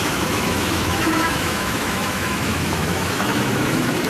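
Steady background noise with a low hum that fades out about three seconds in, and faint voices.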